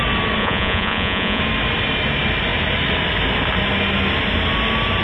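Steady rush of air over the canopy inside a Schempp-Hirth Duo Discus glider cockpit in unpowered flight, with a thin steady tone that drifts slightly up and down in pitch and a few faint clicks.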